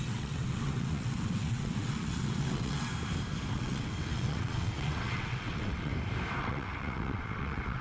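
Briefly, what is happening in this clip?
A Boeing 737-700's twin CFM56-7B turbofans spool up for takeoff.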